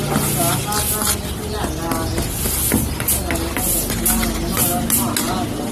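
Metal spoon stirring dry flour in a bowl, with irregular sharp clicks and scrapes as it strikes the side of the bowl.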